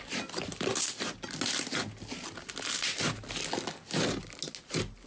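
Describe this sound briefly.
Hands squeezing and stretching soft pink slime, giving irregular squishy pops and crackles as air pockets burst.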